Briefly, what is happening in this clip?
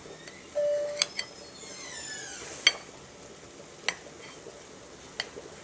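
Cheese knife cutting a block of cheese on a plate: irregular sharp clicks and taps as the blade meets the plate, with a couple of brief louder scrapes.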